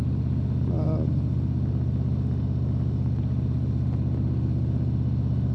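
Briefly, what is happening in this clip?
Touring motorcycle's engine running steadily at an even cruising speed, with road and wind noise, heard from the rider's seat.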